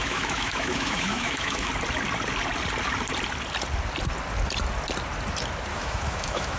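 Small stream trickling through a shallow channel among dead reeds: faint and steady, with a few sharp plinks about three to five seconds in.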